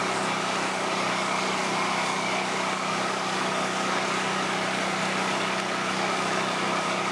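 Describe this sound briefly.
Powerland portable generator's small engine running steadily on natural gas at a constant speed, with an even, unbroken hum.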